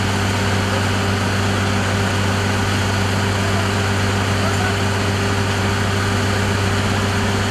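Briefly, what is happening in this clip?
TOMA water-cannon truck's engine and water pump running in a steady low drone while its roof cannon sprays a jet of water, with an even hiss of spray over it.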